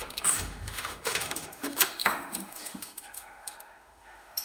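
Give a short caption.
Scattered clicks, knocks and rustles as a large dog on a leash comes in and moves across a hard floor.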